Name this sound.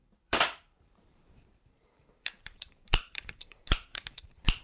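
pellet pistol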